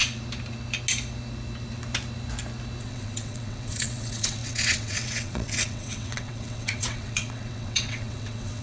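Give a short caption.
Sparse clicks and light scrapes of a metal garlic press as garlic is squeezed through it and scraped off onto fish fillets in a frying pan.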